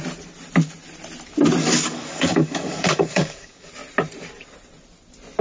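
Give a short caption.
A plastic bag of powder being shaken and tapped over a concrete slab: a short rustle.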